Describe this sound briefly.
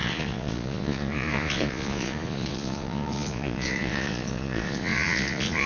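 Close-up eating sounds of a man mixing rice with mashed taro-leaf greens by hand on a steel plate and chewing with his mouth open: wet squishing, smacking and lip clicks, repeated throughout over a steady low hum.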